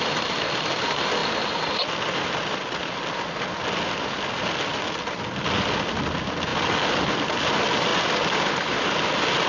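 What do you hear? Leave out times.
Heavy wind-driven rain pounding on the car's roof and windshield during a severe thunderstorm, a dense hiss that swells and eases several times in gusts.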